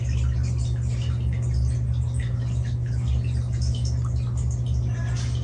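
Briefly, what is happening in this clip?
Steady low hum of running aquarium equipment, with many small irregular ticks and drips of moving water over it.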